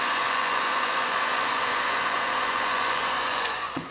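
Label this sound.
heat gun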